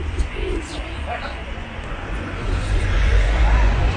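Feral pigeons cooing over a steady low outdoor rumble that gets louder about two and a half seconds in.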